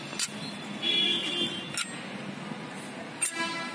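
Steel clutch plates of a Carraro transmission clutch pack clinking against each other and the clutch drum as they are set in place. There are a few sharp metallic clicks, and twice the metal rings on briefly.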